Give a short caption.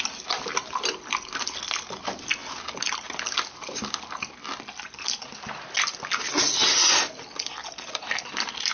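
Close-miked eating sounds: wet chewing, lip smacks and slurping of Chapagetti black-bean instant noodles, with wooden chopsticks clicking and scraping on a ceramic plate.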